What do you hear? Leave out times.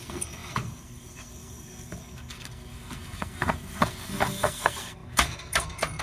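Egg vending machine at work: its bill acceptor gives two short whirs as dollar bills are drawn in.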